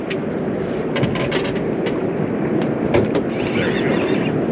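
Steady wind noise around a small drifting fishing boat, with a few sharp clicks from a conventional fishing reel being cranked to wind in line on a hooked fish. The loudest click comes about two-thirds of the way through.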